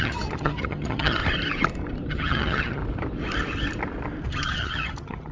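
Spinning reel being cranked to bring in a hooked fish, its gears whirring in a rhythmic pulse about once a second over a steady low rumble.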